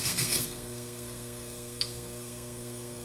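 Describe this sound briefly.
Wire toothbrush scrubbing back and forth on the metal solder connection for the slip ring leads of a Ford 3G alternator, scouring off corrosion and oxidation before soldering. It comes in runs of steady scratching with short breaks and a longer pause.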